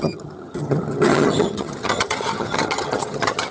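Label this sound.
coins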